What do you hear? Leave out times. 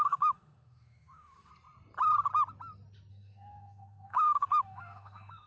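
Zebra dove (perkutut) cooing.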